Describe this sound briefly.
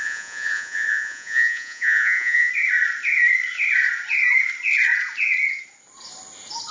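Scaly-breasted partridge singing.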